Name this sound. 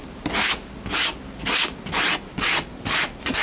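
leather rubbing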